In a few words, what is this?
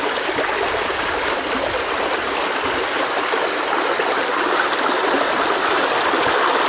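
stream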